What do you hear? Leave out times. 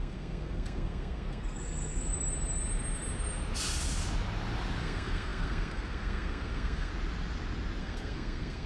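Road traffic rumbling steadily.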